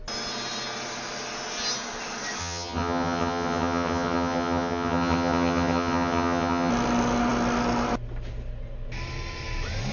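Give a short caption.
Power tools in a workshop.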